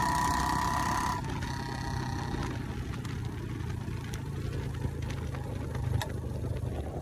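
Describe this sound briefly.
Royal Enfield Bullet's single-cylinder engine, heard up close at the silencer while the bike is ridden.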